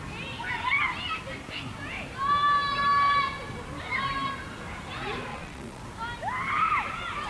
Soundscapes > Urban
Sounds from a busy playground/park whilst walking the dog.